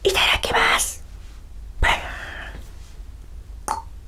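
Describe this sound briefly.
A woman's breathy, whispered voice close to the microphone, coming in two short spells.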